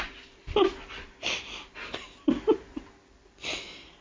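A small poodle making a run of short, separate huffs and sniffs, some with a brief voiced edge, the last after a short pause near the end.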